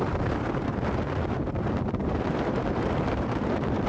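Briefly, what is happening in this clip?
Strong wind buffeting the microphone.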